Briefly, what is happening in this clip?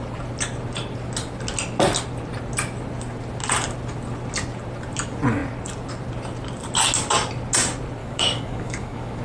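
King crab leg shells being cracked and snapped apart by hand, with close-up eating sounds: a scattered run of sharp crackles and wet clicks.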